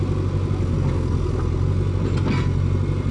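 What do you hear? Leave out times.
JCB 3DX backhoe loader's diesel engine running steadily while the backhoe arm digs and swings soil, with a few sharp knocks from the working digger.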